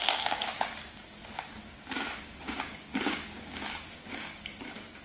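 Close-up bite into crusty bakery bread: a long crackling crunch, then crunchy chewing with a crisp crunch every half second or so, thinning out toward the end.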